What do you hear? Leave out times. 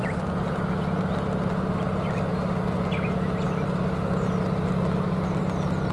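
Steady rushing of river water with a low steady hum beneath it, and a few brief high chirps here and there.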